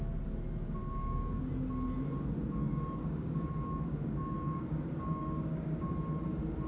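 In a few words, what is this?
loader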